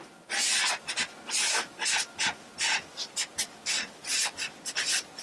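Marker pen writing on flip-chart paper: a faint run of short scratchy strokes, beginning about half a second in.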